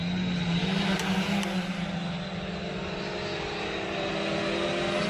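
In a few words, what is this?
drone propellers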